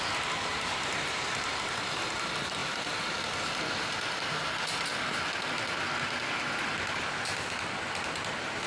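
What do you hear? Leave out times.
An HO scale model freight train rolling along the track: a steady whir from the locomotive and wagons.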